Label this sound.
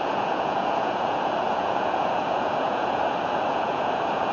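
river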